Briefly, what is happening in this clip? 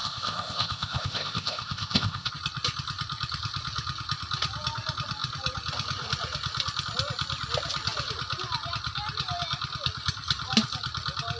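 A small engine running steadily with a fast, even pulse, under scattered distant voices of people talking.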